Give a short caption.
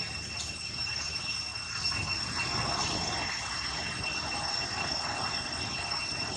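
Steady high-pitched insect chorus: two unbroken droning tones over faint background noise.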